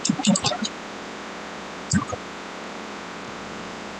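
A few computer keyboard and mouse clicks: a quick cluster in the first second and one more about two seconds in, over a faint steady hiss.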